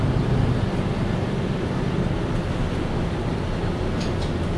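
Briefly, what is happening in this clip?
MAN Lion's City Ü (A20) city bus running under way.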